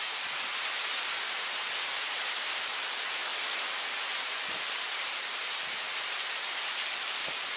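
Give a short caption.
Heavy wind-driven rain, a steady hiss that swells now and then with the gusts.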